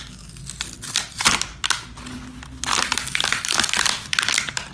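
Clear plastic blister packaging being torn open and crinkling, with a sharp snap about one and a half seconds in and dense crackling through the last two seconds.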